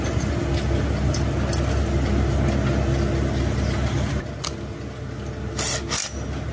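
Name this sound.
impact wrench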